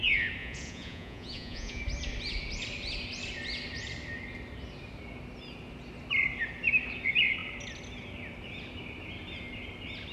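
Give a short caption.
Small birds chirping and twittering in quick flurries of high, short notes over a faint steady hum.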